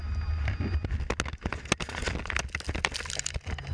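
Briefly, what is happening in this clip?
Helicopter crash heard from inside the cabin.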